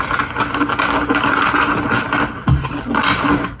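A deck of tarot cards being shuffled by hand: a soft, irregular run of quick card flicks and slides.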